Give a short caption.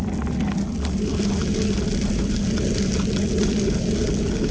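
Steady wind rumble on the microphone mixed with tyre noise from a camera moving along a gravel trail at about 12–14 mph, played back at double speed.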